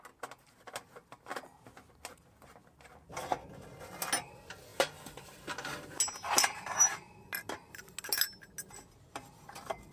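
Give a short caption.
Sheet-metal stovepipe sections and a steel oven-pan stove clinking and clanking as they are handled, nested and fitted together, with many sharp metallic knocks throughout.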